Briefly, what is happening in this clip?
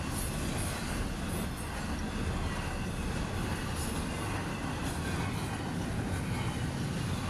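Freight train of double-stack container cars rolling steadily past: a continuous rumble of steel wheels on rail with clickety-clack over the joints and a thin, high wheel screech running over it.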